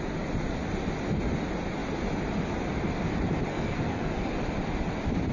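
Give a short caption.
Ocean surf breaking and washing up a flat beach, a steady rushing noise.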